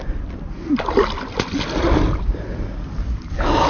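Hooked albino wels catfish thrashing at the water surface, splashing, loudest near the end.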